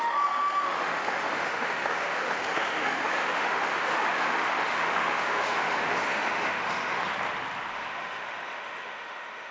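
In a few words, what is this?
audience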